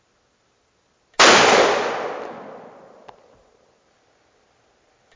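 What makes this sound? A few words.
rifle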